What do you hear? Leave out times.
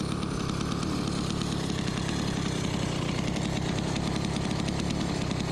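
Firestorm Zeda 80 two-stroke bicycle engine with a drilled exhaust cap, idling steadily.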